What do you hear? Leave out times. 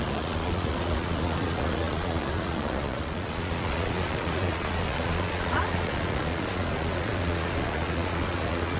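Waterfall in heavy flow spilling down a broad rock face: a steady, loud rush of water.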